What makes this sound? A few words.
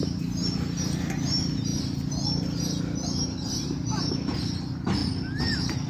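bird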